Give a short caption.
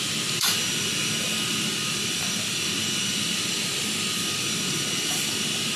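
Steady faint hum and hiss of a room's ventilation air.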